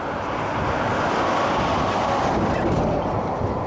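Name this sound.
wind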